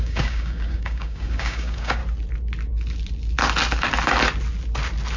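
Packaging crinkling and rustling as a parcel is opened by hand, with a louder burst of crinkling about three and a half seconds in that lasts about a second.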